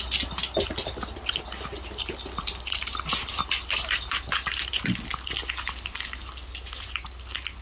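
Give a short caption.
A small puppy chewing and biting on raw chicken: faint, crisp crunching bites in bursts.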